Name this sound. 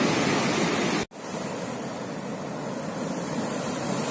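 sea waves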